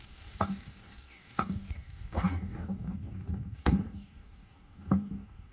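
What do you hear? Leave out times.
Cleaver chopping through a whole pumpkin on a thick wooden chopping block.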